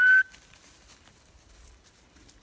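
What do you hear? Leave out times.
Two short, loud whistled notes.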